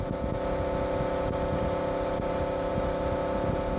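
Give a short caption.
Small RC car's electric drive motor and gears whining steadily as it spins donuts, with scattered clicks and ticks.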